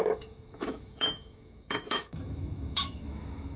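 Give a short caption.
Metal clinks and knocks of hand tools and loose parts of a cast-iron bench vise being worked and taken apart.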